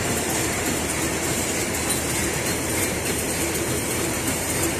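Automatic horizontal flow-wrap packing machine for disposable plastic cutlery running at steady production speed, a continuous even mechanical running noise.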